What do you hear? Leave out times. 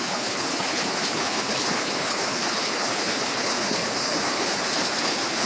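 Wairere Falls, a waterfall tumbling over boulders in two streams, with a steady, unchanging roar of rushing water, more hiss than low rumble.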